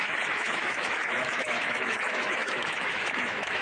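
Audience applauding steadily, a dense spread of many hands clapping.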